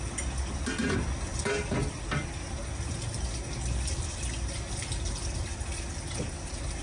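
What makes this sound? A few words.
cookware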